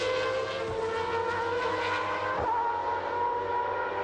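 Engine of a 1994 McLaren MP4/9 Formula One car, a Peugeot V10, running at high revs on track. Its note holds a high pitch that drifts slowly, with a brief dip and recovery a little under halfway through.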